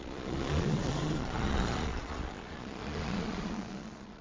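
A motor vehicle's engine running and passing by, swelling louder about a second in and again near the three-second mark.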